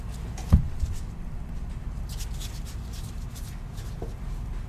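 Trading cards being handled and slid through by hand: faint rustles and ticks over a steady low hum, with one knock about half a second in.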